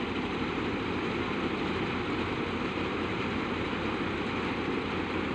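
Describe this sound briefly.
Eicher tractor-mounted mini harvester running steadily at work, the tractor engine and threshing machinery making a continuous mechanical din while grain streams out of its unloading spout.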